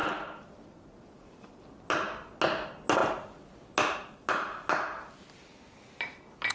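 Hand hammer's round face striking a hot steel leaf laid face down on a wooden block on an anvil, cupping it into a burned divot: about seven light blows, one near the start and a quick run of six between about one and a half and four and a half seconds in, each with a short ring. A few faint metallic clinks follow near the end.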